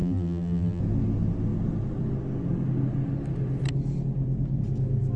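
Low, steady droning rumble of held tones from a horror-film score, with a single sharp click about three and a half seconds in.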